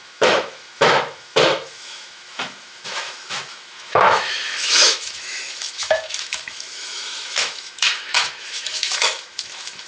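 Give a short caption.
Thick hot-process soap being scooped from a crock pot and plopped, smeared and smacked down into a wooden loaf mold with a spatula.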